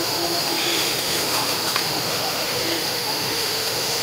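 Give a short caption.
Steady high drone of insects in the undergrowth.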